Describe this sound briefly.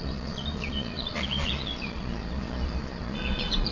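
Small birds chirping in short high calls over a steady low background noise.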